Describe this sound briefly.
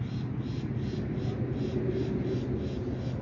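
A steady low engine drone.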